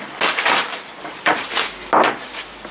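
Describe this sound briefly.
Plastic wrapping rustling as it is pulled off an air fryer's power cord, with sharp clicks from the cord and plug being handled.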